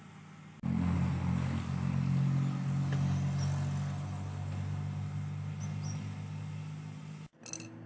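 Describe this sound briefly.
A car engine idling, a steady low hum that cuts off abruptly.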